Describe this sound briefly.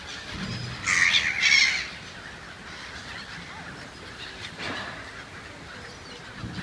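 A flock of gulls calling over and over.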